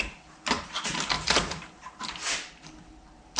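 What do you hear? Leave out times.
Hard plastic dashboard trim, a vent and a gauge bezel, clicking and rattling as it is handled and pushed together.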